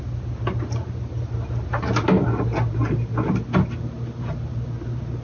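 Scattered light knocks and clicks of someone handling things in the room, with one louder knock about two seconds in, over a steady low hum.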